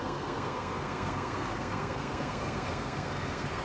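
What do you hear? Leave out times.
Steady engine and tyre road noise of a Citroën car driving at an even speed, heard from inside the cabin.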